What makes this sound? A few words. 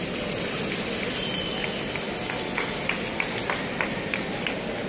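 fountain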